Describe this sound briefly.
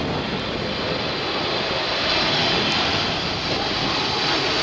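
Jet engines of a KLM Boeing 777 on final approach passing close by: a loud, steady engine noise with a high fan whine.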